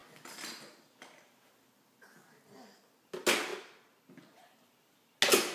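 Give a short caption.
Plastic Lego Duplo bricks clattering in and around a plastic Duplo bucket.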